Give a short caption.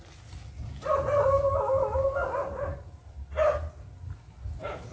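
A dog whining and yelping.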